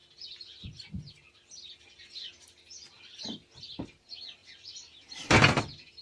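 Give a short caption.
Metal parts of a mini lathe being handled on a workbench.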